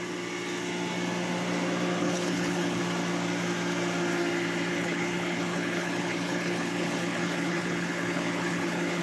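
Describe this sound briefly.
Forage chopper mill running with a steady motor hum while corn stalks and alfalfa are fed into its chute.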